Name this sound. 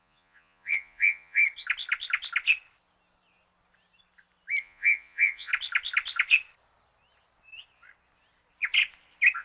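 bird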